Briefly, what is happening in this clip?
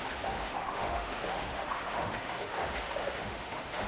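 Water rushing and splashing in an equine water treadmill, a steady wash of noise with irregular low thuds.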